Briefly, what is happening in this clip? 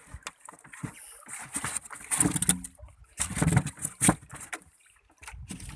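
Irregular knocks, scrapes and rustles as styrofoam cooler lids are moved and a freshly caught dorado is laid in the cooler among skipjack tuna.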